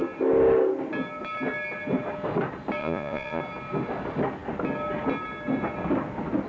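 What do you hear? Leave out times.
Steam locomotive No. 97, a 2-8-0, moving slowly past with chuffing exhaust and hissing steam while its bell rings steadily.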